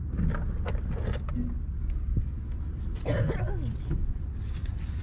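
Steady low rumble of a car running slowly, heard from inside the cabin, with scattered clicks and rustles and a few brief murmured voice sounds.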